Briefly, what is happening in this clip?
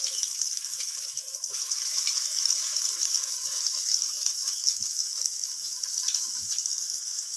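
Breadcrumb-coated masoor dal fritters deep-frying in hot oil in a kadai.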